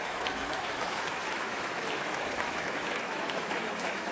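A large crowd of students applauding, many hands clapping at once, swelling in at the start and then holding steady.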